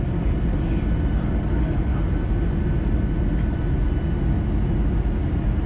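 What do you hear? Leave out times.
Airbus A320 cabin noise heard from a window seat over the wing: steady low jet-engine and airflow rumble with faint steady whine tones above it, as the airliner descends for landing.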